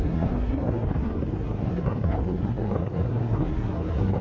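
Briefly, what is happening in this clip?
Steady, loud wind rushing over the microphone of a camera on a motorcycle at road speed.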